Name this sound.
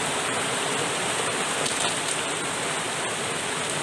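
river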